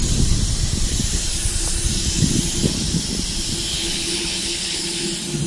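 Compressed air hissing steadily at the fog horn's 1,000-gallon air tank and its hose lines, with a faint steady hum underneath.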